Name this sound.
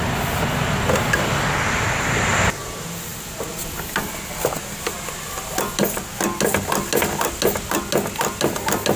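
nozzle tester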